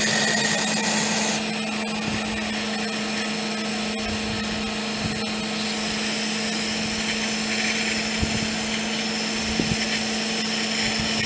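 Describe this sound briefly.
Electric blower on a small wood gasifier running with a steady motor hum, drawing air through the unit, with a few faint clicks along the way.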